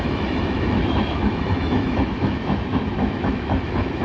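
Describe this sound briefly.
Express passenger train passing at speed: a loud, steady rumble of the coaches with wheels clattering over the rails.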